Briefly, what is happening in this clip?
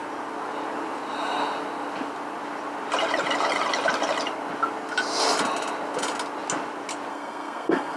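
A person breathing out bong smoke in soft, breathy exhales.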